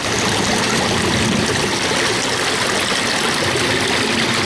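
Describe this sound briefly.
Water splashing and running steadily over rocks in a small garden waterfall and stream.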